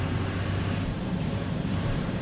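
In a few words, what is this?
tractor engine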